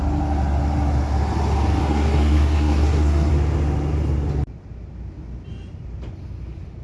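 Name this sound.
truck engine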